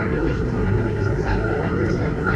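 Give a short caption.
Steady, loud cabin noise of a jet airliner in flight: the even rush of engines and airflow with a constant hum. Faint, indistinct passenger voices come and go throughout.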